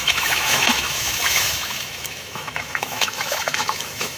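Hands squelching and splashing in wet mud and shallow water: faint, irregular wet slaps and clicks, the sharpest about a second in.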